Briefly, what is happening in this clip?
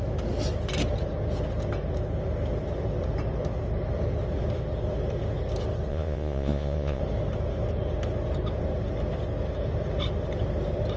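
Steady low drone of an idling vehicle engine, with a few light metallic clinks of a hand wrench on bolts.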